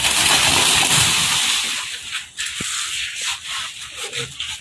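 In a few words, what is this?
water splashing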